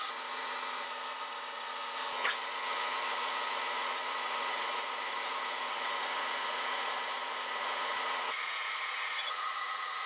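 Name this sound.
lathe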